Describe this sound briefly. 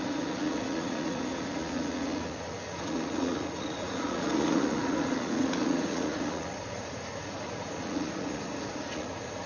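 Wood lathe running steadily with a motor hum while a small lacewood whistle spins in its chuck.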